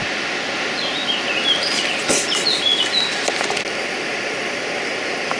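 A small bird chirping several short calls, between about a half and three seconds in, over a steady background hiss. A single sharp click a little after the middle is the loudest sound.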